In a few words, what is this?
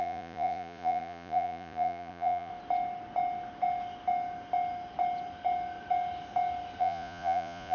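crossing bell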